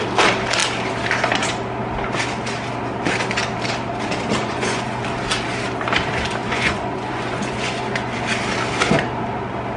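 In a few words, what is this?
paper wrapping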